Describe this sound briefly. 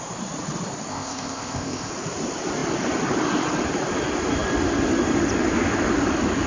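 Tigerair Taiwan Airbus A320-232's twin IAE V2500 turbofan engines spooling up to takeoff thrust as the jet begins its takeoff roll, heard from behind.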